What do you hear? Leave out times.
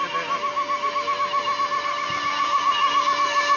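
Motorcade vehicle sirens and horns as a convoy drives up.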